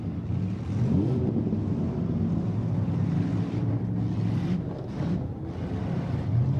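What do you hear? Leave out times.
Loud, steady engine running of demolition derby cars.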